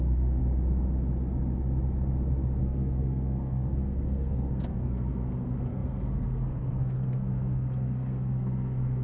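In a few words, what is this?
car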